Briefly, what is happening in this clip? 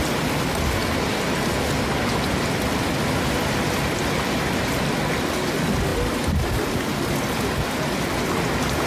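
Heavy tropical-storm rain pouring steadily, a dense even hiss, with wind gusts buffeting the microphone a few times.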